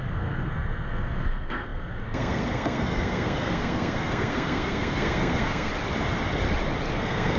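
Rushing river whitewater, a steady noisy rush with no distinct strokes. About two seconds in it changes abruptly and becomes brighter, with more hiss.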